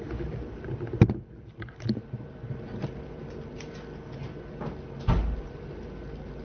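A few sharp knocks and clicks, the loudest about a second in and a dull thump about five seconds in, over a steady background hum.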